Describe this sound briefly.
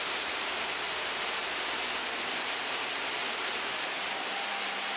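Steady, loud air-conditioning hiss in the lower deck of an Alexander Dennis Enviro 400 double-decker bus on the move, with the diesel engine's low hum underneath, rising and falling in pitch.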